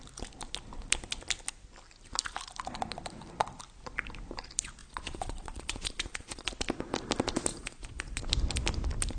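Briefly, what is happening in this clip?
Tongue and mouth sounds made right at the microphone: a continuous run of rapid, wet tongue clicks and smacks, with a few heavier, deeper passages.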